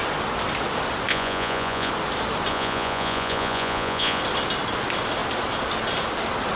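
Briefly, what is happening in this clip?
Steady rain falling, with many sharp ticks of individual drops striking surfaces.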